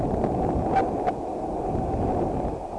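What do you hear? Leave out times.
Wind rushing over a small action camera's microphone during a snowboard descent: loud, steady buffeting noise with no break.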